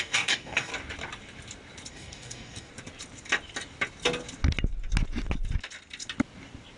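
A freshly caught chub mackerel flapping on a boat's deck, making a scatter of quick taps and slaps, with a few heavy thumps about four and a half seconds in as it is grabbed.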